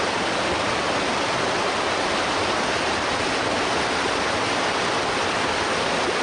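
Rushing water of a forest stream near a waterfall: a steady, even rush with no change in level.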